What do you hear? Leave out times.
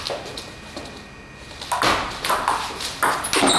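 Table tennis rallies: the ball clicking back and forth off the paddles and the table in quick succession. The clicking comes in about four runs, with short pauses between points.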